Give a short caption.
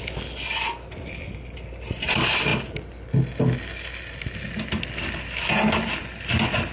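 Silicone-tipped tongs turning breaded chicken breasts over in an air fryer basket: a scatter of faint scrapes and soft taps.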